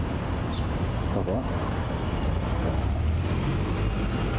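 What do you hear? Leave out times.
City street traffic noise, a steady rumble of passing vehicles, with brief snatches of people's voices over it.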